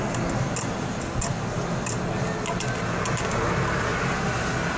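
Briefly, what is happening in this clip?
Rusi Mojo 200's air-cooled single-cylinder engine idling steadily, its valve clearance freshly adjusted, with scattered light clicks over the hum.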